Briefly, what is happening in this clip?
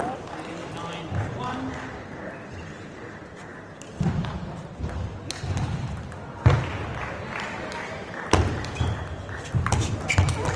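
Table tennis ball clicking off bats and the table in rallies.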